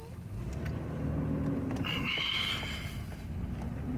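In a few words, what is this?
car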